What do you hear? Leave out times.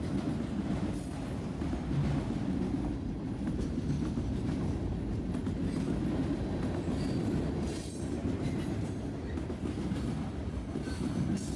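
A mixed freight train's cars (autoracks, covered hoppers, tank cars) rolling past with a steady heavy rumble and the clickety-clack of wheels on the rails.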